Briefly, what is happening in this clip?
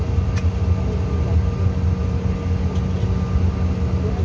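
Cabin noise inside a CRJ900 regional jet taxiing: a steady low rumble with a steady hum and whine from its rear-mounted General Electric CF34 turbofans at low power.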